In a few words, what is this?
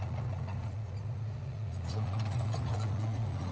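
diesel engine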